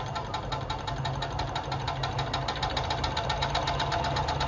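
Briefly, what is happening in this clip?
Homemade steam engine built from a car shock absorber, running.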